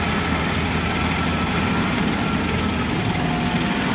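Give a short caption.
Diesel engine of a large mining haul truck running as the truck drives past.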